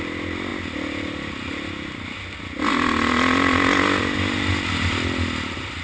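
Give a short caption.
Honda CRF450R dirt bike's single-cylinder four-stroke engine running under the rider as it is ridden along a trail, its pitch rising and falling with the throttle.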